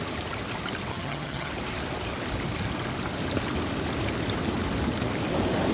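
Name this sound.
waves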